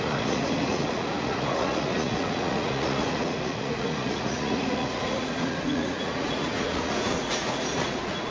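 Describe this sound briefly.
Luxury passenger coaches of a train running past at speed: continuous rumble of wheels on rail with a rapid clatter over the rail joints.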